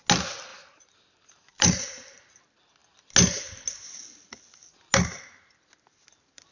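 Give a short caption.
An axe driving an orange plastic felling wedge into the back cut of a standing tree.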